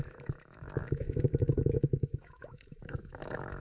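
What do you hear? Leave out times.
Underwater sound of a night dive picked up by the diver's camera: water gurgling and sloshing in uneven swells, with scattered clicks and knocks.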